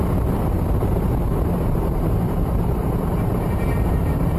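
Steady road noise inside a car cruising at about 98 km/h on a wet road: a low drone of engine and tyres under a hiss of tyres on wet asphalt.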